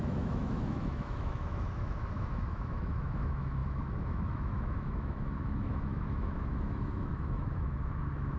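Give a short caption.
Semi-truck diesel engines running through loud pipes, in cut-together clips.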